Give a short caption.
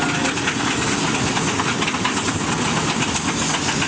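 Several steam road locomotives working together under heavy load, their exhaust beats overlapping into a dense, continuous chuffing with a steady hiss of steam.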